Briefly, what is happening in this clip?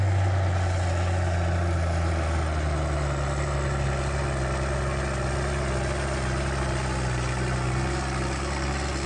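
White 4-270 Field Boss articulated four-wheel-drive tractor's diesel engine running steadily under load while pulling a tillage tool.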